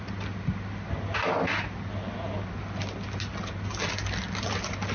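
Plastic packaging being handled: a short soft rustle about one and a half seconds in, then from about three seconds in a run of small clicks and crinkles as a packet is taken out of a plastic storage box.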